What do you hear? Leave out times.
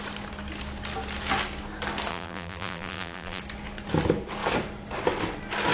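Cardboard box and plastic-wrapped parts of a GIVI rack kit being unpacked by hand: plastic bags crinkling, cardboard flaps and parts knocking and rustling in irregular bursts.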